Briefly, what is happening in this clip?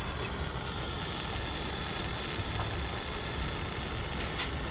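Steady rushing roar of a propane-fired soldering copper's burner while the hot copper is held on a galvanized sheet-metal seam.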